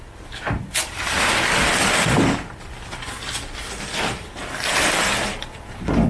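Tent canvas being handled and tucked in, rustling in stretches, with a sharp click about a second in and a louder knock a little after two seconds.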